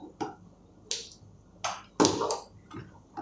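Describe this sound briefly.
Long steel ladle scraping and knocking in a wok of thick dal, with dal sloshing as it is scooped and poured into a ceramic bowl. The sounds come in short, irregular strokes.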